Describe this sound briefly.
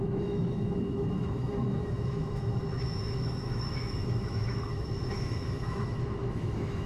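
Metro train heard from inside the car.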